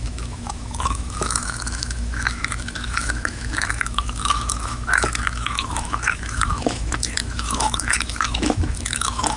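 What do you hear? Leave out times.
Close-miked chewing of Fini gummy jelly candies, with many sharp, irregular wet mouth clicks, picked up on a binaural microphone.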